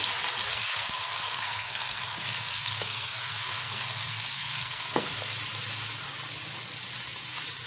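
Mutton and a yogurt-onion masala sizzling steadily in a non-stick kadhai as they are stir-fried (bhuna) with a spatula, with a few light knocks of the spatula against the pan.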